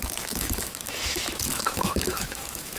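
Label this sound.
footsteps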